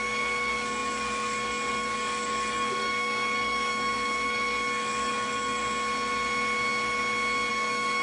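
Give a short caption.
Glowforge Plus laser cutter running a cut job: a steady machine hum with a constant whine.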